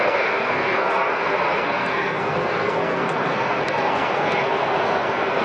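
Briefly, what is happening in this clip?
Airliner jet engines running loud and steady, a dense rush of noise with a faint steady tone underneath.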